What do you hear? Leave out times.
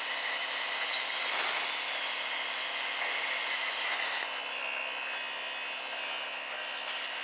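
Plasma cutter arc hissing steadily as it cuts through a steel car wheel rim.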